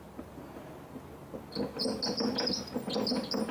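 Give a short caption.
Flat-head screwdriver prying and scraping at the washer on a lawnmower wheel's axle: a few light clicks.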